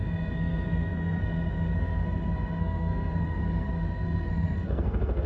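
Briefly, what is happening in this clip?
Helicopter in flight: a steady turbine whine over the rhythmic chop of the rotor blades.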